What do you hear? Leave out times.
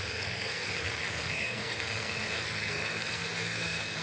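Model train running: the miniature BB 305 locomotive's electric motor and gears whir steadily as it pulls its wagons along the track, the low hum wavering slightly in pitch.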